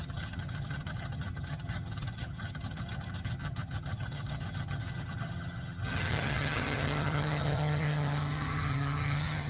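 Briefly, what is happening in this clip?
Paddle-tired Jeep sand-drag buggy's engine idling loudly at the line with a rapid, even pulse.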